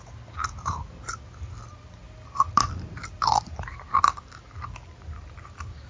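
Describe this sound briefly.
Close-up chewing and crunching of a crunchy snack, picked up by a wired earphone microphone held at the mouth.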